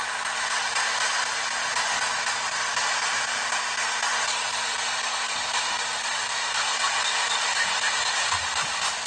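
P-SB7 spirit box radio sweeping through stations, giving a steady hiss of radio static with a faint underlying hum.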